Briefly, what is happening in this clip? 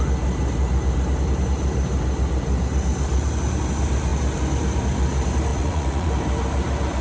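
Small propeller plane's engine and propeller running, a loud steady drone heard from inside the cabin, with a faint high whine over it.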